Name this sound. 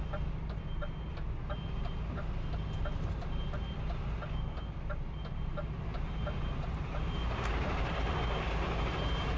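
reversing alarm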